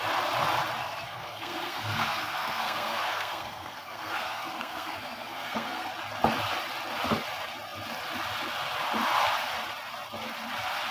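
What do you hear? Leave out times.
Minced mutton and cubed potatoes sizzling in oil in a non-stick pan as they are fried together and stirred with a wooden spatula. The hiss swells and fades with the stirring, and the spatula knocks sharply against the pan a few times.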